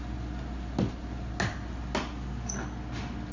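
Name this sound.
hammer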